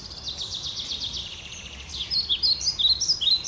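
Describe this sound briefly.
Songbirds singing.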